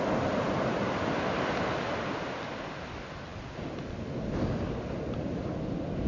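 Ocean surf breaking in the shore break: a steady rush of waves and whitewash that cuts in abruptly a moment in.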